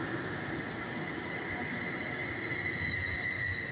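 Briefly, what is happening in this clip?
Greater Anglia passenger train pulling out past the platform, with steady high-pitched squealing tones over its running noise, fading as it draws away.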